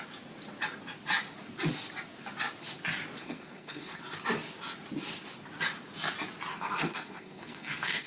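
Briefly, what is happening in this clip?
Two miniature schnauzers scuffling over a dog bed: faint dog vocal noises mixed with many irregular short rustles and scrapes of paws and bodies on the bed and carpet.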